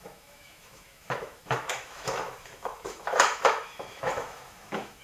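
Handling noises on a tabletop: a series of short, irregular knocks and clicks, about nine in four seconds, starting about a second in.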